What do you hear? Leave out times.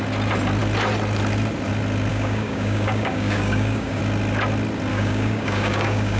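Doosan DX55W wheeled excavator's diesel engine running with a steady drone while the machine works, with scattered knocks and clatter as the bucket digs into soil and brick rubble.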